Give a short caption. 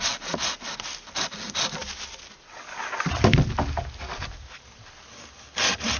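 Birch poles being worked with a hand saw: stretches of quick rasping saw strokes through the wood.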